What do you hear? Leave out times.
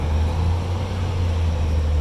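Street traffic.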